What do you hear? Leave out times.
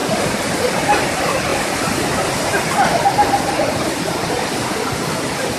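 Steady rushing of a small waterfall cascading over rocks.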